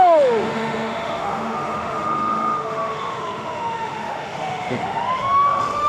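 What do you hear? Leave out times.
Arena goal siren sounding for a goal.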